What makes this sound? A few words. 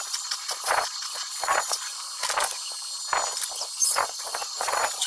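metal tapping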